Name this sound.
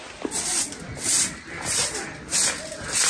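broom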